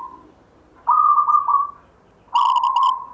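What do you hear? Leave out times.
Zebra dove (perkutut) cooing.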